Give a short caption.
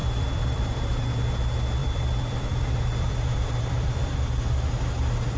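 Boeing 727-100F flight deck in the climb: a steady, loud cockpit drone of airflow and engines, heaviest in a deep low rumble, with a faint high-pitched whine running through it.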